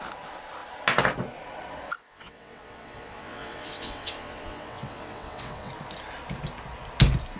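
Small metal parts clicking and rattling in a magnetic parts tray, then quiet hand-tool handling with one sharp metal click from locking pliers near the end.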